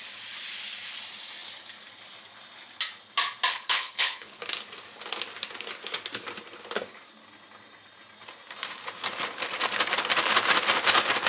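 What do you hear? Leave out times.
Plastic bag rustling and handling clatter as rice bran from a home rice polisher is saved into a bag.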